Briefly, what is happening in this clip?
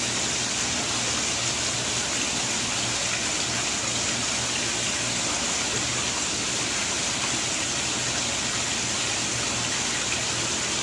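Koi pond water running and splashing steadily, an unbroken rush with no pauses.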